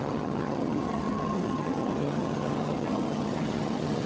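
N700 series Shinkansen cars running past the platform as the train departs and gathers speed: a steady rush of wheel and running noise.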